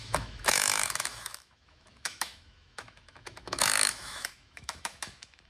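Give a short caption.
Cordless impact gun hammering on the wheel nuts in several short bursts.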